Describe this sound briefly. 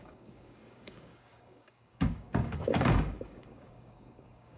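Hollow plastic knocks and clatter as a water tank is lifted and seated into the Narwal T10 robot mop's base station, with its lid handled.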